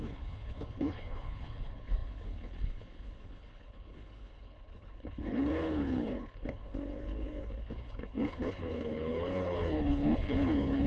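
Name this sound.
motorcycle engine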